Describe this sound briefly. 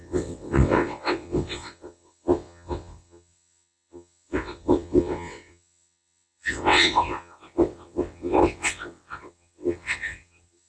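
Eating bananas up close: peels pulled back and mouthfuls of soft banana bitten and chewed, with wet mouth sounds, coming in bursts separated by short pauses.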